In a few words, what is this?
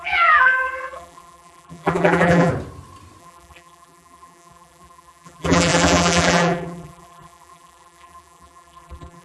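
cat at door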